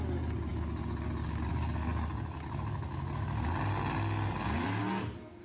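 Monster truck engine running hard, revving up twice in quick rising surges near the end as the truck rears up into a wheelie.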